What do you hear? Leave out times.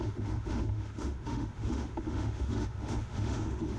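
Bubba electric fillet knife running and sawing through a tilefish fillet as the skin is cut away: a steady motor hum with an uneven buzz that rises and falls with the strokes of the blade.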